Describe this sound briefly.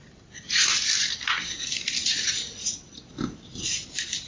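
Sheet of origami paper rustling and crackling as it is folded and pressed into creases by hand, in short irregular bursts with quiet gaps between.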